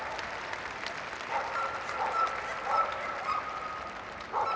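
Audience applauding, with a dog giving several short barks over it; the loudest bark comes near the end.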